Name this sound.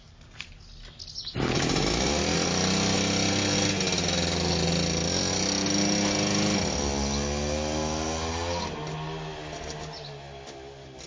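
moped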